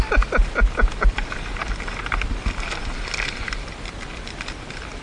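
A man laughing, a quick run of about six falling "ha"s in the first second and a half, followed by faint scattered clicks.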